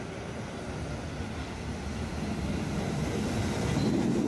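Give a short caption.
R68A subway train arriving at a station platform.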